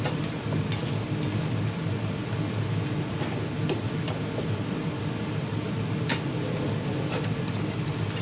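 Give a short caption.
A cooking utensil stirring goat meat in a large metal wok, with scattered clinks and scrapes against the pan over a steady low hum.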